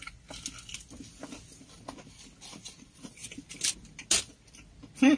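Close-up chewing of a McDouble burger topped with crispy chicken nuggets: soft, irregular crunching and wet mouth clicks, with two sharper clicks about three and a half seconds in and a brief vocal sound near the end.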